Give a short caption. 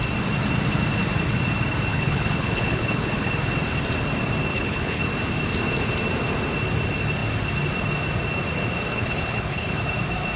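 Steady, high-pitched cicada drone in the forest canopy, holding one shrill pitch with fainter overtones above it, over a low rumble.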